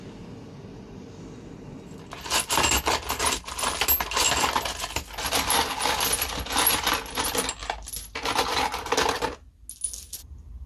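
Small steel bolts and nuts clinking and rattling against each other as they are tipped out of a plastic box onto a cloth. It starts a couple of seconds in, runs for about seven seconds and stops, with one short rattle near the end.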